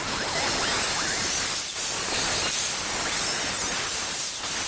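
Angle grinder disc cutting into the steel of an excavator dipper arm, a steady hissing grind with brief dips about two seconds in and again near the end. It is gouging a V-groove out along a crack so the crack can be filled with weld.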